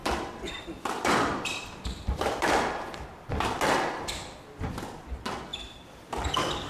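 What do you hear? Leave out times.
Squash ball in a fast rally.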